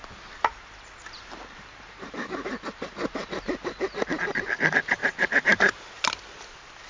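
Knife blade scraping rapidly along a wooden stick: a fast, even run of short rasping strokes, about eight a second, growing louder and stopping suddenly about five and a half seconds in. A couple of light wooden knocks before and after.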